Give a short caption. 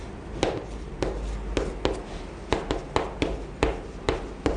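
Chalk writing on a blackboard.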